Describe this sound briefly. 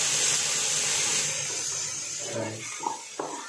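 Water poured into a very hot non-stick pan of charred rice, hissing loudly as it flashes into steam; this is the quenching of the burnt rice to make chanthu paste.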